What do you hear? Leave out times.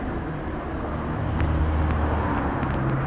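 Street traffic: a motor vehicle's engine running close by.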